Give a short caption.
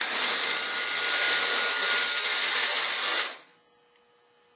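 Harbor Freight 3000 lb electric winch on a Honda Recon ATV, run in about eight short bursts to raise and lower a plow blade.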